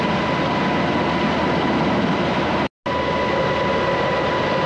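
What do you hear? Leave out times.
Aircraft engines running steadily.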